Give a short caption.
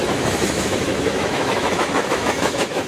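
Freight train cars rolling steadily past at speed, a loud continuous rumble of wheels on rail with occasional sharp clicks.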